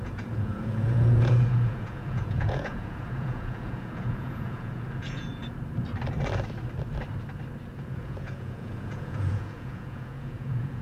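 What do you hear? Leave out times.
Car on the move.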